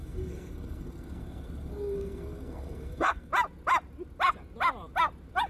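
Moluccan cockatoo doing its dog impression: a quick run of about eight loud, high-pitched barks, about three a second, starting about two and a half seconds in.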